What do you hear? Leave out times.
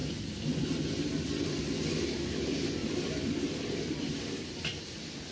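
High-pressure gas wok burner running with a loud, steady low rumble as a carbon-steel wok is tossed over the flame, with a couple of light metallic clinks from the ladle and wok.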